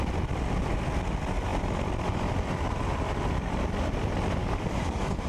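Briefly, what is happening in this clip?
Racing kart engine running hard at race pace, heard from the kart itself, its pitch rising and falling slowly as the driver works through the corners and straights.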